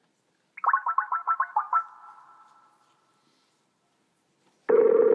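A ringing trill of about nine quick pulses lasting just over a second, fading out. A few seconds later comes a short, loud burst with a steady hum in it.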